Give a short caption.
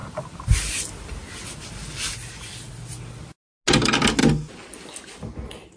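Knocks and clatter of objects being handled, over a faint low room hum.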